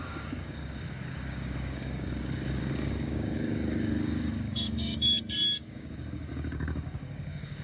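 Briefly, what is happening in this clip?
A steady stream of motorcycles riding past, their engines rumbling together, one rising in pitch as it passes close.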